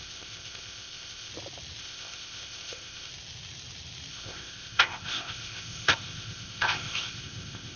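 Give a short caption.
Food sizzling in hot fat on a flat-top griddle: bacon frying with scattered sharp pops and clicks.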